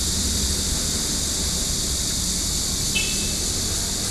Ln., Rixin St., Shulin Dist., New Taipei City - Cicada sounds
Cicada sounds, Traffic Sound, Hot weather
Sony PCM D50+ Soundman OKM II